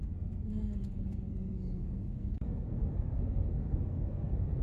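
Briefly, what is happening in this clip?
Steady low rumble of a car's engine and tyres, heard from inside the moving car.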